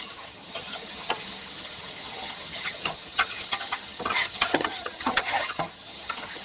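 Noodles sizzling on a hot flat steel griddle while two metal spatulas scrape and clack against the plate, the clatter busiest in the middle few seconds.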